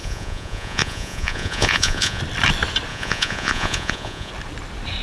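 A rapid, irregular run of sharp clicks and knocks of hard objects aboard a small fishing boat, over a steady low wind and water noise.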